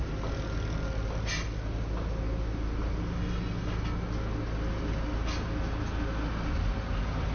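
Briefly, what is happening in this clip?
Motor vehicle engine running steadily amid road traffic noise, with a few sharp clicks.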